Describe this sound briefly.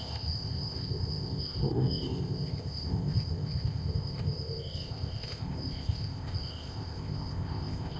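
A low steady hum runs throughout.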